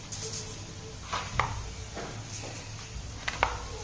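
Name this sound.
plastic container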